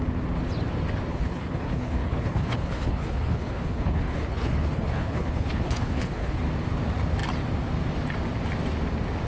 馬公港, Penghu County - In the dock
In the dock
Zoom H2n MS+XY
Penghu County, Taiwan, 22 October 2014